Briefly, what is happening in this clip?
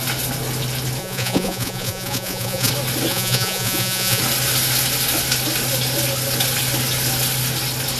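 Onions and green chillies sizzling in hot oil in a pot over a gas flame, a steady hiss over a low hum.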